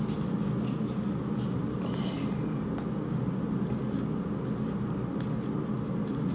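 Baseball trading cards being handled and flipped through one at a time: light, irregular slides and ticks of card stock over a steady low hum.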